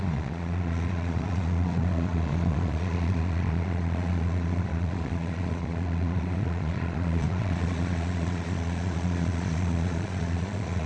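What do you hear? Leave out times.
Steady low drone of road and engine noise heard inside a moving car's cabin, with no sudden events.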